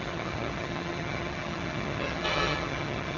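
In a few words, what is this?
vehicle horn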